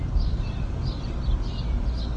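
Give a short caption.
Small birds chirping over and over above a steady low rumble.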